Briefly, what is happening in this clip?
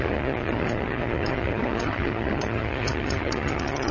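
Spinning fishing reel clicking as a fish is played on a bolognese rod.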